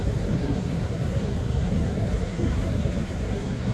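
Steady, low rumble of ocean surf breaking on a rocky shore.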